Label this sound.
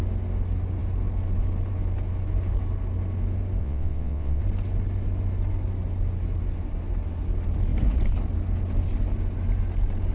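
vehicle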